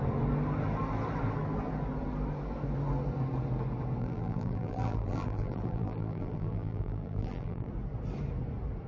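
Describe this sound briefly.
Traffic on a city street: vehicle engines running over a steady low rumble.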